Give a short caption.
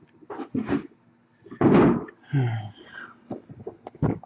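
A taped cardboard shipping case being opened and unpacked by hand: several bursts of scraping and rustling cardboard, with short clicks and knocks from handling in between.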